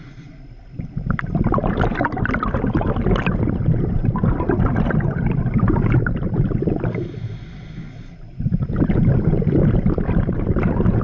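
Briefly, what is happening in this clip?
A scuba diver's breathing through the regulator, heard underwater.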